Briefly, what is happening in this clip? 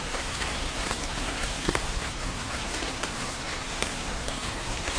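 Steady rain falling, a constant even hiss with scattered close drop hits.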